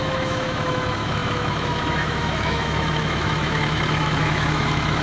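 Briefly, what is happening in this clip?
Fire trucks' diesel engines running as they drive slowly past.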